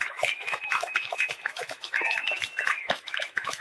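Audience applauding, with two long, high-pitched calls from the crowd held over the clapping.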